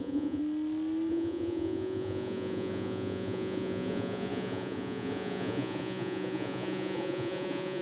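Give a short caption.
Super stock two-wheel-drive Chevrolet Silverado pulling truck's engine at full throttle dragging the pulling sled.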